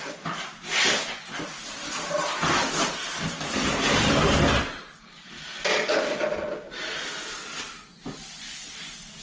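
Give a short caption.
Damp sponge wiped by hand across hexagon floor tile, a soft, irregular rubbing and scuffing as the floor is lightly dampened before grouting.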